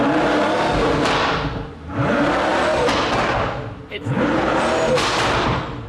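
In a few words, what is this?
car engine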